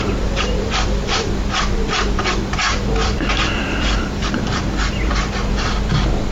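Watercolour brush stroking and dabbing across textured watercolour paper: a run of faint, soft scratchy strokes, about three or four a second, with one louder stroke about two and a half seconds in, then sparser and fainter.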